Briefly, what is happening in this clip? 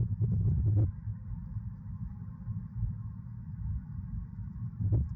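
Car interior road noise while driving at speed: a steady low rumble from the tyres and the road, with irregular knocks and thumps over it.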